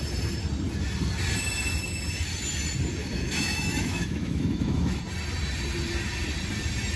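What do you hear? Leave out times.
Freight train passing close by.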